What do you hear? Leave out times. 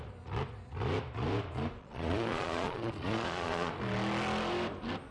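Rock bouncer race buggy's engine revving hard in quick throttle blips, its pitch jumping up and dropping again and again.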